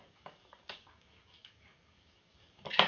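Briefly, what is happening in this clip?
A large dog and a puppy play-wrestling on a wooden floor: irregular bursts of scuffling and clicks.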